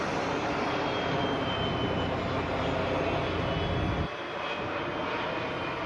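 Turbofan jet engines of a Boeing C-17 Globemaster III and a KC-135 tanker flying over together in refueling formation: a loud, steady jet rumble with a faint high whine. The deepest part of the rumble drops off suddenly about four seconds in.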